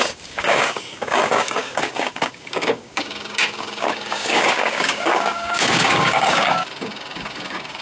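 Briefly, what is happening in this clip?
Irregular crunching steps and clunks.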